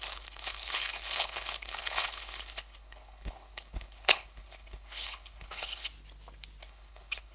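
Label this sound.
plastic wrap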